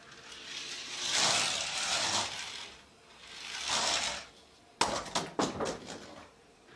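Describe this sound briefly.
LEGO train car rolling on plastic LEGO track through a vertical loop: rattling runs of the plastic wheels that swell and fade, several times.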